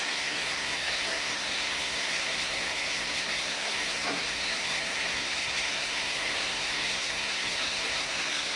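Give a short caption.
Band sawmill running, its blade cutting lengthwise through a large log with a steady hiss.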